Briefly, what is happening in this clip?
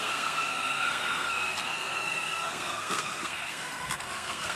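Peg Perego John Deere Gator 6x4 ride-on toy's electric drive motors and gearboxes whining steadily as it drives over snow, the pitch wavering slightly.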